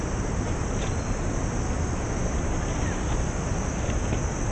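Steady high-pitched drone of insects, with a few faint ticks.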